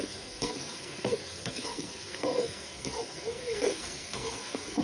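Food sizzling in a cooking pot while it is stirred with a spoon, which knocks and scrapes against the pot irregularly, about twice a second.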